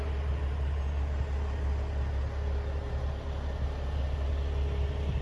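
Semi-truck's diesel engine running with a steady low rumble as the truck rolls slowly past.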